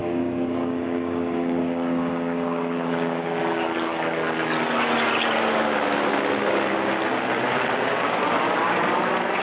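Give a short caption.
South African Air Force Oryx, Rooivalk and Agusta helicopters flying over in formation: a steady hum of rotor and turbine tones over a rushing wash.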